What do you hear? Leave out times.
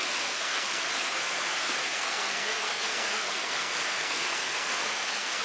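Steady, even rush of water from a stream tumbling over rocks below a small waterfall, a continuous hiss without break.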